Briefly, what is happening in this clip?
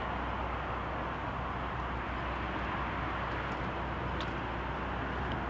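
Steady vehicle rumble and hiss with a low hum, holding even throughout, with a few faint ticks.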